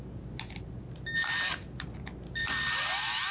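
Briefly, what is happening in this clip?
Cordless drill driver whirring in three short runs.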